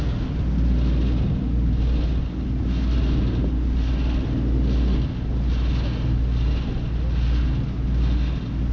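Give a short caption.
Tour boat under way: its engine running as a steady deep rumble, with wind buffeting the microphone on the open deck and the rush of the wake.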